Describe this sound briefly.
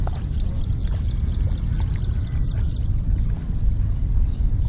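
Insects calling steadily in the grass.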